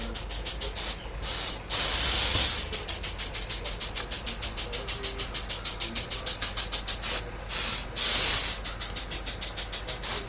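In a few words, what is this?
robot motor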